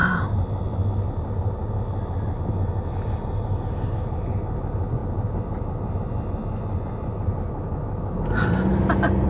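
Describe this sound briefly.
Car driving slowly, heard from inside the cabin.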